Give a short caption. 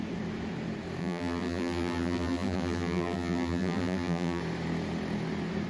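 Quarter midget race cars' Briggs & Stratton Animal single-cylinder engines running at racing speed around the oval.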